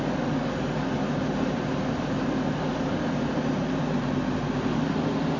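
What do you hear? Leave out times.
Diesel engine of a JCB backhoe loader running at a steady, even speed while the backhoe loads soil into a tractor trolley.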